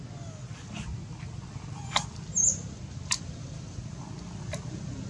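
A short, high squeak about two and a half seconds in, among a few sharp clicks of dry leaves and twigs under a macaque's feet, over a steady low hum.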